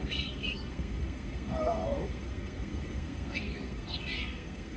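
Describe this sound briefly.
Car cabin road and engine noise while driving.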